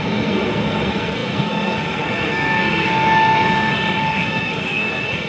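Koleje Wielkopolskie 48WE electric multiple unit passing over a level crossing: a steady rumble of wheels on the rails, with a steady electric whine strongest in the middle, easing slightly as the end of the train goes by.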